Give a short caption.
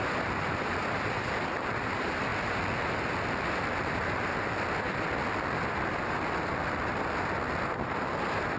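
Steady, loud rushing noise of an RC aircraft in flight, heard from a camera riding on it: wind buffeting the microphone, mixed with the aircraft's motor and propeller.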